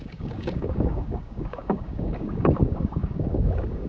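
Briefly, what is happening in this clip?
Water splashing and sloshing around a small wooden outrigger canoe, with irregular splashes and knocks against the hull.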